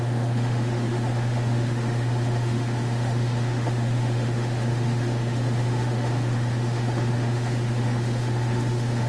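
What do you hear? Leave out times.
Magic Chef 20-pound top-load washer in its wash spin/drain: a loud, steady motor hum with water rushing and trickling out as the soapy wash water drains and the basket spins.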